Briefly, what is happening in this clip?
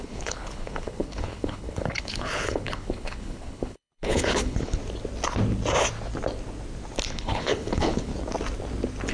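Close-miked eating of cream cake: wet chewing and lip smacking, with short clicks of a metal fork against the cake board.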